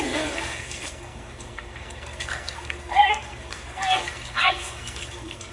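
Pool water splashing and sloshing as children swim and wade in arm floaties, with a few short bursts of children's voices over a steady low hum.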